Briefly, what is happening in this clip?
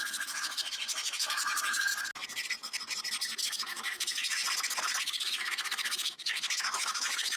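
Cloth-backed abrasive sanding strip pulled back and forth around a wooden hammer handle held in a vise, shoe-shine style.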